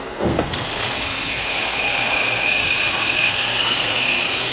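Small electric motors of a Syma S109G toy RC helicopter whining as its rotors spin up and run, starting about a second in, with a steady high pitch that rises slightly near the end.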